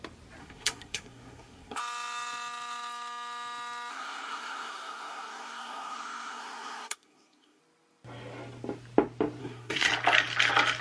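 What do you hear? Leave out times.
Ice cubes clattering into an empty drinking glass in a few sharp, clinking drops.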